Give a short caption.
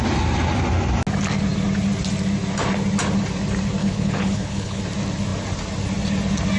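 Pickup truck engine idling steadily with a low, even hum, joined by a few light clicks.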